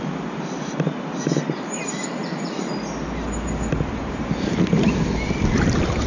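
Outdoor riverside background with a few short, high bird chirps, then wind buffeting the microphone with a low rumble from about two and a half seconds in.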